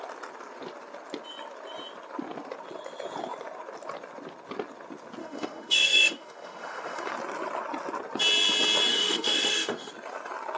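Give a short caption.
Motorcycle riding noise, a steady rush of wind and engine.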